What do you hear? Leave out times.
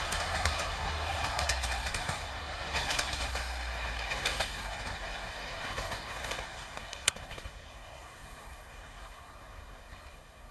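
Two coupled HŽ 7121 series diesel multiple units passing.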